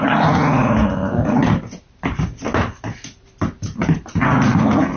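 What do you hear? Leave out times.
Italian greyhound growling in play during a tug-of-war over a plush toy.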